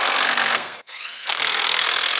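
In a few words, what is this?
cordless drill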